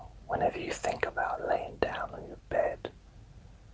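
A man whispering a short phrase, his words breaking off about three seconds in.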